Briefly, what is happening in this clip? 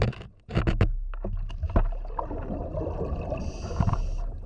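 Scuba diver's breathing heard underwater through the regulator: long rumbling, gurgling rushes of exhaust bubbles, broken by a few brief quieter gaps between breaths, with gear scraping against the rock of a tight flooded cave passage.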